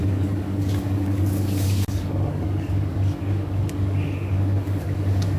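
A steady low hum with a brief dropout about one and a half seconds in, and a few faint soft handling noises.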